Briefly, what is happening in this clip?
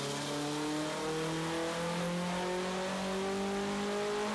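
Turbocharged Nissan S13 Silvia engine with a straight-piped exhaust on a chassis dyno: it idles briefly.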